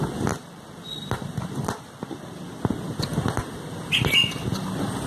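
Aari hook needle punching through cloth stretched taut on an embroidery frame while chain stitches are worked: about five sharp clicks at uneven intervals, with a few fainter ticks between them.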